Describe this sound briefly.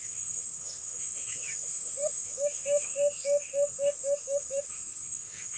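Forest birds calling over a steady, high-pitched insect drone.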